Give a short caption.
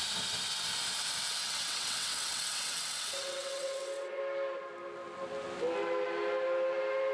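Geared Shay steam locomotives working a train, with rapid exhaust beats and loud steam hiss.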